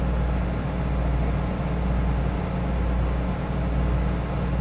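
Steady hiss with a low hum underneath, unchanging throughout: background noise of the recording, like a fan or room noise picked up by the microphone.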